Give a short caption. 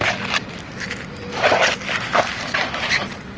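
A plastic spreader scraping and smearing two-part body filler, mixed with hardener, across a cardboard mixing board.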